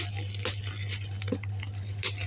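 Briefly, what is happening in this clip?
Black plastic bubble wrap being cut and torn open with a blade: irregular bursts of crinkling and tearing.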